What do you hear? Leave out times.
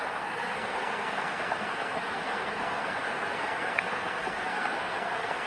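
Steady, unbroken rush of a rocky mountain creek: water splashing over stones right at the microphone, with a waterfall cascading just upstream.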